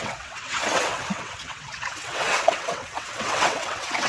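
Pond water splashing and sloshing around a man wading waist-deep and working a fishing net through it, heavier toward the end.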